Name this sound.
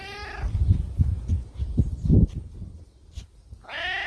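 cat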